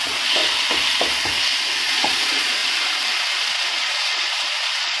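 Onions and capsicum in tomato sauce sizzling in a non-stick frying pan, with a few knocks of a spatula stirring during the first couple of seconds, then a steady sizzle.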